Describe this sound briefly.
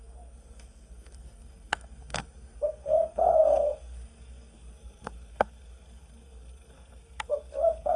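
Spotted dove (derkuku) cooing.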